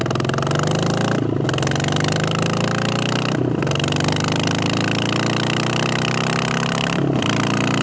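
Harley-Davidson Sportster V-twin with a Vance & Hines exhaust accelerating hard, its pitch climbing through the gears. The pitch drops back at three upshifts: about one and a half seconds in, near four seconds, and about seven seconds in. It is loud because the front exhaust's flange nuts have fallen off.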